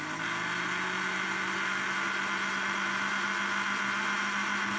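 Electric blender motor switched on at a low setting, spinning up quickly and then running steadily as it whips raw eggs, vinegar and seasonings in its glass jug.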